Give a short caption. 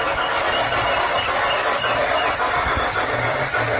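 Large-scale garden-railway model steam train running, its onboard sound unit playing locomotive sound over the clicking of wheels on the track, growing a little fainter as the train moves away.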